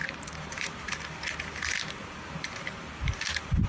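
3x3 Rubik's cube being turned by hand: scattered plastic clicks and clacks as its layers are rotated, the loudest two near the end.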